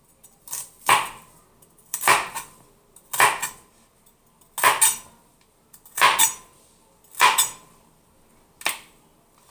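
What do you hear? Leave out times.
Chef's knife chopping celery on a plastic cutting board.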